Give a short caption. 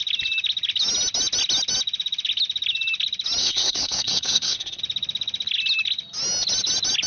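Bird-lure recording of ashy tailorbird calls: bursts of rapid, high repeated notes over a continuous high-pitched trill, the phrases repeating over and over. The sound cuts out abruptly for a moment several times, as in an edited loop.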